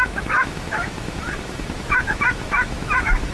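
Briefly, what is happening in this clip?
Short honking calls repeated throughout, in uneven clusters of two to four notes.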